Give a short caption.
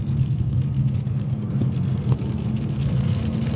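Car engine running at a moderate, steady pace on a wet track, heard from inside the cabin under steady road and tyre noise.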